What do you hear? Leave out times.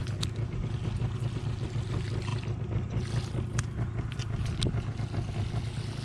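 Small boat's engine running steadily at low revs, with scattered sharp clicks over it.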